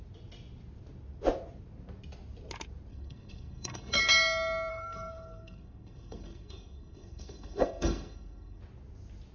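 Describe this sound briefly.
Large cardboard box being opened by hand: packing tape pulled off and the flaps knocked and folded back, with several knocks and thumps.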